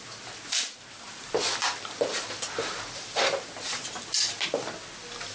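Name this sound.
clapperboard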